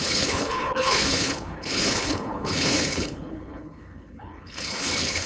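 Industrial lockstitch sewing machine stitching cloth in four short runs, the first the longest at about a second and a half, starting and stopping as the fabric is guided.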